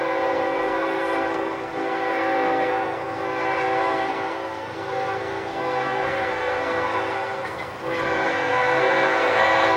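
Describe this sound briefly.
Air horn of an approaching CN freight's lead GE ES44DC locomotive blowing the grade-crossing signal.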